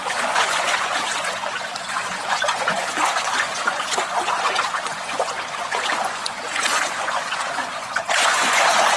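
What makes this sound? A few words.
water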